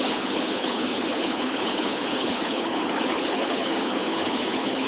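Steady engine and tyre noise heard inside a bus cab cruising at road speed, an even rushing drone with no breaks or changes.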